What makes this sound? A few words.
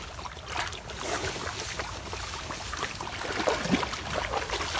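dog wading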